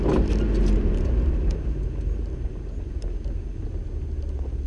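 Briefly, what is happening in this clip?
A vehicle driving on a rough dirt road: steady engine drone and low rumble, with frequent clicks and rattles as it jolts over the track.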